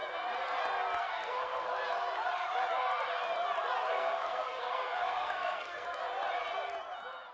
Speech > Conversation / Crowd
Group of people (bit more than 20) yelling and screaming at an fight (acting, of course). Gear: Zoom H4n Built in XY Mics